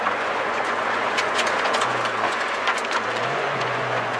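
Suzuki Swift rally car running at speed, heard from inside the cabin: steady road and engine noise with scattered ticks and rattles, and the engine note rising about three seconds in.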